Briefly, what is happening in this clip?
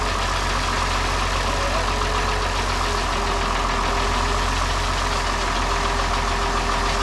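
International 1256 tractor's diesel engine idling, a steady low hum.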